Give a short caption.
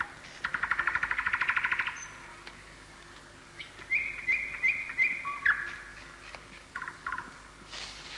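Birds calling in jungle: repeated phrases of a few quick whistled notes that step down in pitch, alternating with fast buzzy trills.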